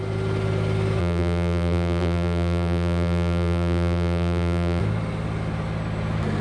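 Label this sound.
tractor winch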